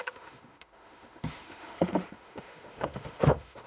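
A wooden worktop being lowered onto a kitchen cabinet and settled into place: several separate knocks of board against cabinet with a short scrape between them, the loudest knock about three-quarters of the way through.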